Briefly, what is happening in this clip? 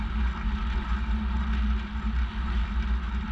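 Steady wind buffeting on the camera's microphone and the rumble of a handbike's tyres rolling on asphalt while riding along a road at speed.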